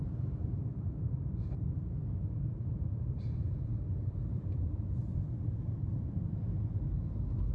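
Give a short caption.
Steady low rumble of a car's engine and tyres, heard from inside the cabin while the car drives along a town street.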